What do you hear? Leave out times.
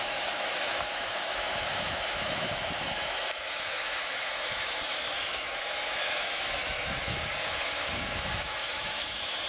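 Stihl chainsaw running at high revs as it carves into a wooden figure, its pitch wavering slightly as the cut takes and releases the load.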